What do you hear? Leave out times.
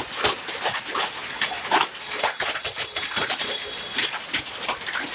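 Hailstones pelting down into standing water and onto the road during a hailstorm: a steady hiss of heavy precipitation with dense, irregular sharp clicks and splashes of hail striking.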